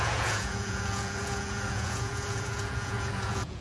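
Immersion blender running in a small aluminium pan of pork-bone ramen soup with spicy miso paste: a steady motor whine over churning liquid. It cuts off about three and a half seconds in.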